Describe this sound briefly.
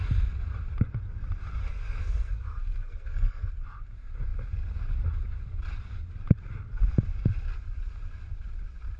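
Skis scraping and chattering over firm, chopped-up snow on a fast downhill run, with heavy wind buffeting on the camera microphone and scattered sharp knocks.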